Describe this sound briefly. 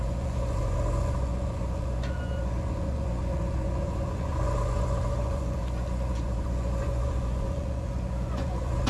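Diesel engine of a JCB 3DX backhoe loader running steadily while the backhoe arm digs.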